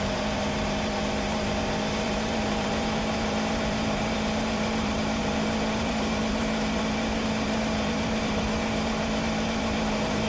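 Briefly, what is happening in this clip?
Kawasaki Versys 650's parallel-twin engine running at a steady cruise, heard from on board the motorcycle.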